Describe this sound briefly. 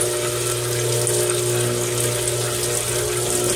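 Brastemp top-loading washing machine running, a steady motor and pump hum with water rushing as the basket and agitator turn the wet laundry.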